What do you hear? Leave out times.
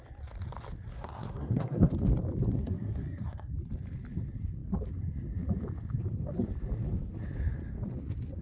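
Wind rumbling on the microphone, with crunching footsteps on loose, rough lava rock and faint voices of people nearby.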